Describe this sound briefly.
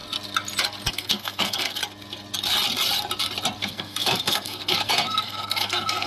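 Belt-driven meat grinder crushing a glass light bulb: a dense crunching and crackling of breaking glass over the machine's steady hum.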